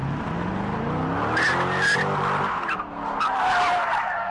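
Chevrolet Corvette's V8 revving up as the car slides out of a turn, with its tyres squealing in two long stretches as it skids sideways across the road.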